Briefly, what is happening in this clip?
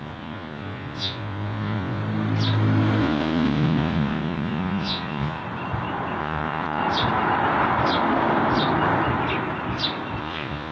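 A bird chirps again and again in short high notes while motor vehicles pass.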